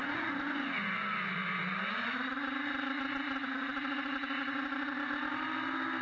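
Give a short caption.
FPV quadcopter's brushless motors whining.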